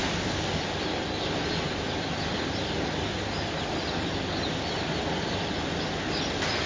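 A mass of day-old chicks peeping all at once: a dense, continuous chorus of short high cheeps, over steady machine noise from the hatchery line.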